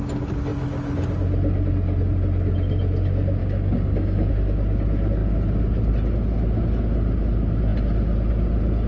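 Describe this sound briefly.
Case IH 956 tractor's six-cylinder diesel engine idling steadily.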